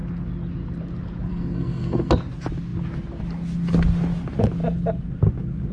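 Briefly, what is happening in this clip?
A steady low electric hum from a bass boat.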